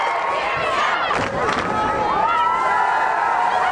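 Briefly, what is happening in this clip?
High school football crowd cheering and yelling, many voices overlapping.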